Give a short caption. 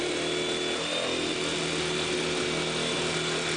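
Corded electric jigsaw running continuously while cutting through a sheet of white wall panelling, a steady motor whine with a reciprocating blade buzz; the motor note dips slightly a few times as the blade takes more load.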